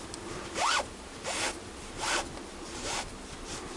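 Fluffy microfiber yarn pulled through two layers of a knitted coaster with a tapestry needle while whipstitching them together. It makes about five short zip-like rasps, one roughly every three-quarters of a second; the one about a second in rises in pitch.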